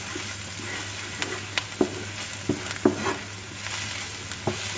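Diced onion and sweet paprika sizzling in olive oil in a non-stick frying pan, stirred quickly with a wooden spatula that scrapes and knocks against the pan at irregular intervals over the steady sizzle.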